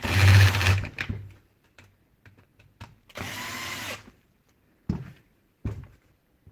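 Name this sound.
cordless drill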